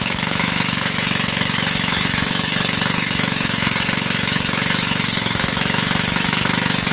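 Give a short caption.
Small petrol engine of a rebuilt generator running steadily, its firing strokes coming in a fast, even beat.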